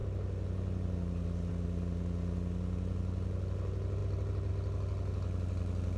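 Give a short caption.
A 2020 Audi S8's twin-turbo 4.0-litre V8, breathing through a freshly installed FI titanium catback exhaust, starts up with a brief loud flare and settles into a steady high idle.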